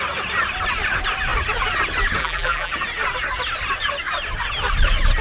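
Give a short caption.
A large flock of chickens clucking and calling all at once in a dense, unbroken chatter.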